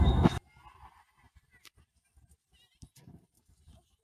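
A spectator's voice calling out over a noisy indoor field, cut off abruptly about half a second in. Then near silence with a few faint ticks.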